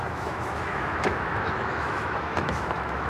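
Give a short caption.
Steady outdoor street noise with passing-traffic hum, broken by a few knocks and thumps from a child climbing on a plastic-and-metal playground climbing frame.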